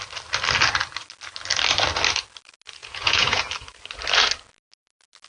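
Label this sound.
plastic packaging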